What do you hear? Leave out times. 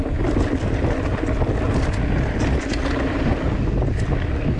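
Mountain bike ridden fast downhill on a dry dirt trail: tyres rumbling over the ground, wind buffeting the camera microphone, and frequent sharp knocks and rattles from the bike over bumps, over a steady hum.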